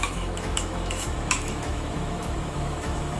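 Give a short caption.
Spoons and forks clinking and scraping against plates as several people eat, in scattered short clicks over a steady low hum.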